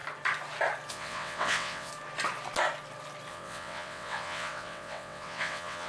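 Hands working raw mutton in a spice paste and mustard oil in a steel pot to marinate it: irregular wet squelches and slaps, with knocks against the pot, the loudest about two and a half seconds in.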